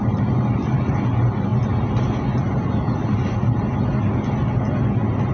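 Steady low rumble and noise of trains on the move, heard from inside a passenger carriage as a high-speed train slides past on the adjacent track, with a few faint ticks.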